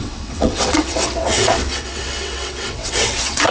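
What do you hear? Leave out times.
Irregular metal clinks, knocks and scrapes of a garbage disposal being hung onto its sink mounting ring.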